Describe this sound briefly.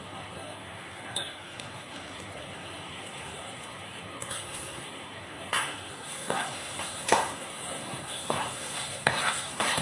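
Ghee sizzling in a pan of thick rava kesari.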